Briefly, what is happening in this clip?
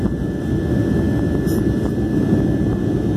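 Boeing 737 jet engines at takeoff power, heard from inside the cabin as a steady, loud low rumble of engine and rushing air, with faint steady whine tones above it.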